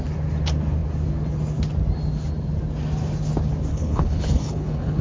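Steady low rumble of outdoor ambience, with a few faint light clicks scattered through.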